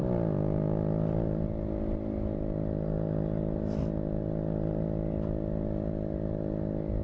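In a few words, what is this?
motorcycle exhaust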